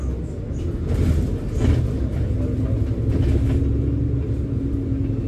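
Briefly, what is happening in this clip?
Interior of a double-decker bus on the move: a steady low rumble from the engine and road.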